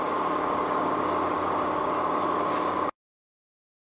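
Automatic hydraulic laminating machine running: a steady mechanical hum with a thin high whine over it, which cuts off abruptly about three seconds in.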